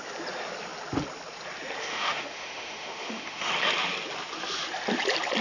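Water splashing and sloshing as a small largemouth bass is reeled in to the side of the boat, with a single knock about a second in and the splashing growing louder near the end as the fish reaches the surface.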